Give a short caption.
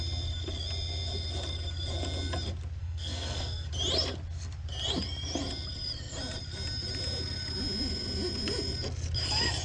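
RC rock crawler's brushless motor and Stealth X transmission whining in short bursts, the pitch gliding up each time throttle is applied, while the tyres and chassis knock and scrape on the rocks.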